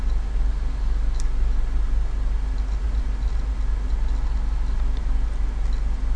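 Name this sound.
computer mouse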